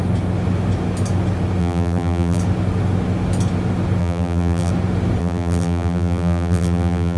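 Computer mouse clicking at a faint level, about once a second, as the photos in an online listing gallery are advanced one by one. A low steady electrical hum runs underneath.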